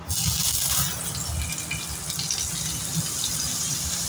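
Butter sizzling as it hits a hot non-stick frying pan: a sudden hiss that is strongest for the first second, then settles to a faint, steady sizzle as the butter melts and foams.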